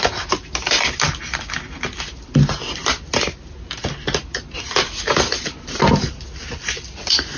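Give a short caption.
A deck of tarot cards being shuffled by hand: a faint, irregular string of quick flicks and rustles of card stock, with brief pauses.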